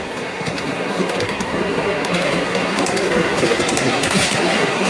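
Model CTA 'L' train running on the layout's track, its rumble growing steadily louder as it comes closer, with irregular clicks of the wheels over the rail joints.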